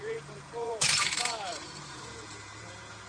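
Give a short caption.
A rope pull-test rig (rope under a 4:1 haul system and winch) being loaded toward failure.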